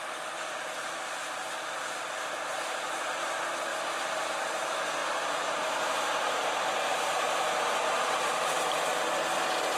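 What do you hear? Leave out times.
Case IH Steiger 370 HD tractor's turbocharged six-cylinder diesel working under load as it pulls a disk ripper through corn stalks: a steady whooshing drone. It fades.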